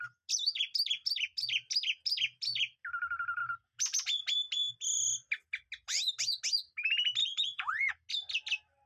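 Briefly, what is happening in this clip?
Asian pied starling (jalak suren) singing vigorously and unloading its repertoire of mimicked calls. Fast chattering runs of repeated notes alternate with arching whistles and harsher notes, in quick phrases broken by brief pauses.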